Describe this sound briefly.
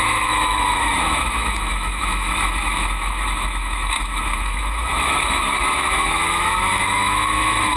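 Suzuki GSX-R 600 inline-four racing motorcycle engine running under the rider, its pitch rising and falling repeatedly with the throttle, with several quick dips as it is shifted or rolled off.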